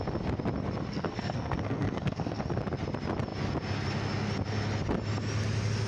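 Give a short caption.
Inside a moving semi-truck's cab: steady engine drone under road and wind noise.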